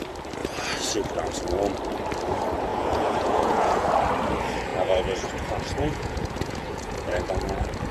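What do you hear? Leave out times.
Wind buffeting a phone's microphone outdoors.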